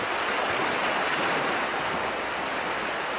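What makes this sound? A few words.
ocean waves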